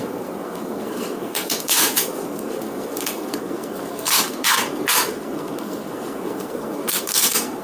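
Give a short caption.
Sticky tape being pulled and wrapped around two plastic bottles: a dozen or so short, sharp crackles and rips, some coming in quick pairs or threes.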